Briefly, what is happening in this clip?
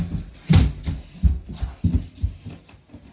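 A mini basketball thumping and knocking against an over-the-door mini hoop, the door and the floor: about a dozen irregular hits.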